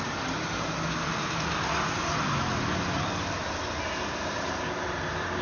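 Steady engine noise running at an even level, its pitch rising and falling slightly around the middle.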